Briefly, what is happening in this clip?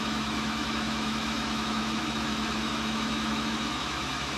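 Tool and cutter grinder running idle with a steady mechanical hum, left on to settle in before grinding.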